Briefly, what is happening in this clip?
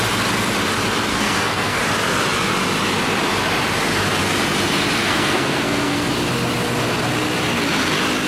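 Steady, loud roar of engine noise: jet airliners at the runway mixed with road traffic.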